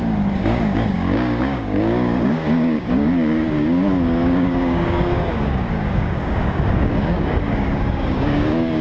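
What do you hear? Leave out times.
Suzuki motocross bike's engine under hard riding, heard from the rider's helmet camera: the revs climb and drop again and again as the throttle is worked and gears change, over steady wind and track noise.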